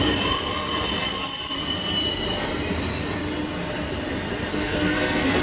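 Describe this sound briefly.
Double-stack container and trailer cars of an intermodal freight train rolling past close by.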